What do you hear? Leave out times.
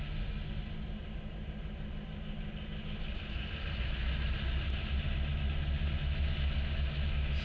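Two EMD GP-series diesel-electric locomotives, two-stroke diesels, working hard as they pull covered hoppers.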